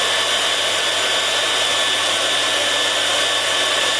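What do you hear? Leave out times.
FEIN KBM 50 Auto magnetic core drill running steadily with a high motor whine as its automatic feed drives a 50 mm core cutter.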